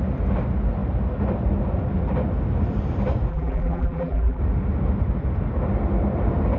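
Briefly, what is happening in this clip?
Keisei Morning Liner limited express train running at speed, heard from inside the passenger car: a steady, even rumble of running noise, heaviest in the low end.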